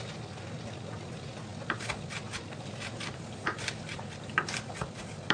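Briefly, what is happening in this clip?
Chef's knife chopping onion on a wooden cutting board: sharp knocks of the blade on the wood in irregular runs with short pauses, over a steady low hum.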